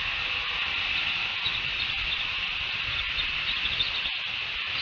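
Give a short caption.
Steady high-pitched hiss of outdoor ambience on a nest-cam microphone, with a few faint chirps.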